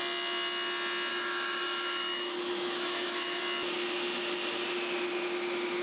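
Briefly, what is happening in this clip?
Table saw running while its blade scoops a groove in a wooden chair-seat blank pushed across it on a sliding jig.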